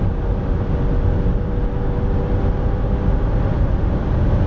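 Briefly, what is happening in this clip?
Car engine under hard acceleration, heard from inside the cabin. Its pitch climbs and falls back at each automatic upshift as the car pulls from about 12 km/h to nearly 190 km/h. The rises grow longer and flatter in the higher gears.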